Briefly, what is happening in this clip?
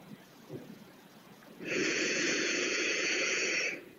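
A person's slow, audible breathing.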